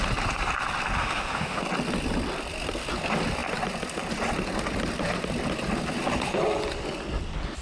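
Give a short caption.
Canyon Neuron CF9 mountain bike riding downhill over a wet, stony trail: tyres crunching over loose rocks, and the bike clattering and rattling over bumps under a low rumble.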